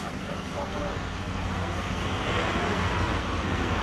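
Steady low engine rumble with a broad background noise, growing slowly a little louder.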